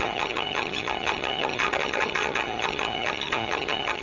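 Laser cutter's gantry motors whirring in quick start-stop pulses, several a second, with a whine as the cutting head traces straight lines and turns corners.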